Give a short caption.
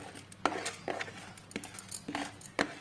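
Washed raw rice being scraped out of a plastic bowl with a plastic spatula into a pot: irregular scraping and scratching with many small clicks of plastic on plastic and grains dropping.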